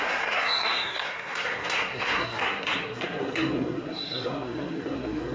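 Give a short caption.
A hall audience applauding.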